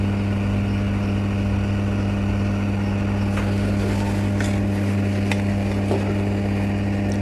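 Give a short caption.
Hot-air rework station blowing steadily on an ECM's CPU chip to melt its solder so the chip can be lifted off the board, a constant low hum.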